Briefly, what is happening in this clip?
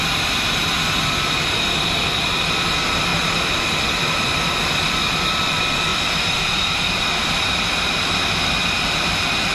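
F-35B's Pratt & Whitney F135 turbofan running with the jet parked for a hot reload: a steady jet whine of several high tones over a continuous rush.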